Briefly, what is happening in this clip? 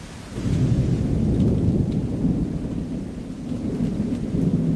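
Thunder rumbling.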